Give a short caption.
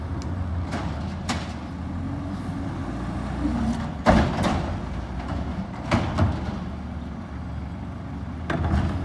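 Mack LEU garbage truck with an Amrep automated side-loader arm, running on natural gas, working along the street: engine running, air-brake hisses, and scattered knocks and clunks from the arm handling carts.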